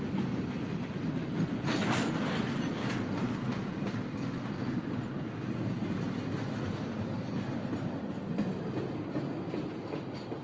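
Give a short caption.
Union Pacific double-stack container train rolling past with a steady rumble of wheels on rail.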